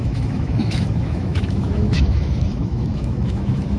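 Wind rumbling on a phone's microphone, with a few faint clicks.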